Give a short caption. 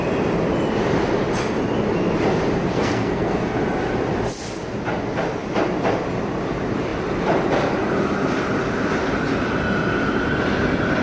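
R32 subway train pulling out and rolling past close by.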